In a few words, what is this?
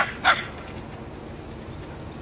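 dog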